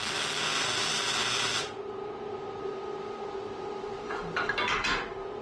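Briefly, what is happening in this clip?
MIG welder laying two tack welds on a steel airbag mount bracket.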